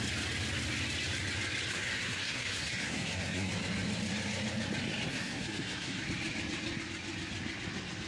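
Amtrak GE Genesis diesel locomotive and bilevel passenger cars accelerating away under power, with rapid clatter of wheels over the rails. The sound grows steadily fainter as the train recedes.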